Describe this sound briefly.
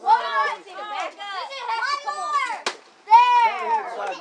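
Young children shouting and squealing with excitement, their high voices overlapping and sliding up and down in pitch.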